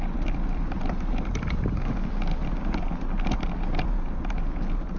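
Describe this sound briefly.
Specialized Stumpjumper Evo mountain bike riding along a dirt trail, picked up by a handlebar-mounted camera: tyre noise and wind on the microphone.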